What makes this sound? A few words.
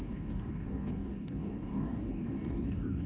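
jet engine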